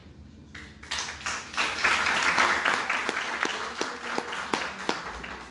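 An audience applauding. It starts about half a second in, is loudest a second or two later, then fades away.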